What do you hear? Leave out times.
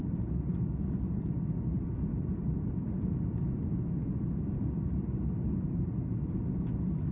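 Steady low cabin rumble of an Airbus A330-300 taxiing: engines at low thrust and the landing gear rolling over the pavement, heard through the fuselage, with a few faint clicks.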